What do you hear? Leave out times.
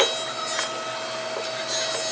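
Wood knocking on wood: a few scattered knocks as wooden parts are handled.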